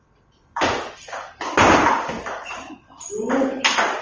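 A table tennis rally after a moment of silence: sharp clicks of the celluloid ball off bats and table, the loudest hit about two seconds in, with voices near the end.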